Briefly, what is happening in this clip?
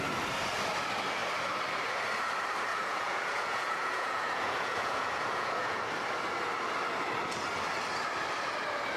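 Freight train of tank wagons hauled by an electric locomotive passing close by: a steady loud rumble and clatter of wheels on rail.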